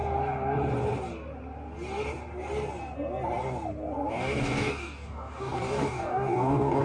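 Nissan 200SX drift car's engine revving up and down through a drift, with repeated bursts of tyre squeal; loudest near the end.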